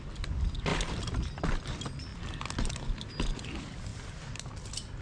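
Irregular clinks, knocks and scrapes of a tree climber's metal hardware (carabiners and lanyard gear) jingling and knocking as he moves on the tree.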